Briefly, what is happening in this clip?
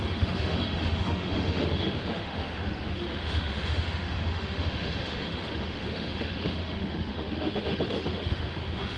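Freight train of tank cars rolling past at close range: steel wheels clacking over rail joints over a steady rumble.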